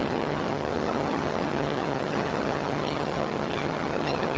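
Steady rushing of river water over rocks and rapids. A few faint, short bird calls come in from about three seconds in.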